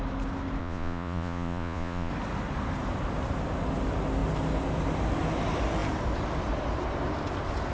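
Street traffic noise: a motor vehicle running with a low hum, getting louder about four and a half seconds in as it passes close by.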